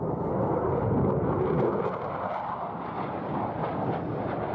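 Loud jet noise from an RAF Eurofighter Typhoon's twin Eurojet EJ200 turbofans as the jet flies past, with a falling sweep in the sound about two seconds in.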